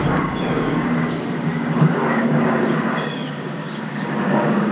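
Steady drone of a distant engine, with several short, high chirps over it.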